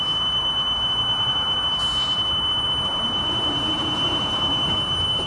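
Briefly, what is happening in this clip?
Tram door-closing warning.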